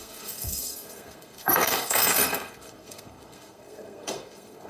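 Things being handled and set down by hand: two loud, short clinking clatters about two seconds in, with faint thumps and rustling around them.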